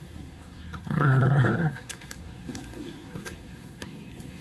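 Small fluffy dog growling once, a low growl just under a second long, while it noses and paws at a bedsheet. A few faint clicks or scratches follow.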